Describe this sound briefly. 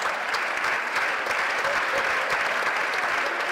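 Audience applauding steadily, a dense, loud clatter of many hands clapping.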